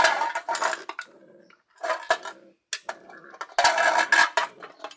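Crushed aluminium drinks can clattering and scraping on brick paving as a Scottish terrier puppy pushes it along with her mouth, in three rattling bursts with a few sharp clinks between.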